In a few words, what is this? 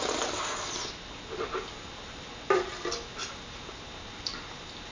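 sipping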